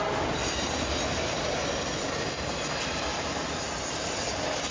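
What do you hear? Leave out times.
Freight train passing.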